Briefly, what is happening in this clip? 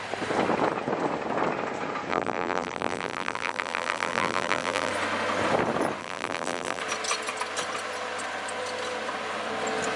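Komatsu D37P crawler bulldozer's diesel engine running steadily while working, with frequent clanks and rattles from its steel tracks and blade as it pushes dirt.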